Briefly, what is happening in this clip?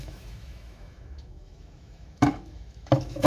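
Thin liquid paint pouring into a plastic bucket.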